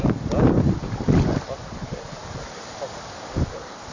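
Wind buffeting the microphone, with water splashing and sloshing as a carp is drawn into a landing net; busiest in the first second and a half, then quieter with a brief knock or two.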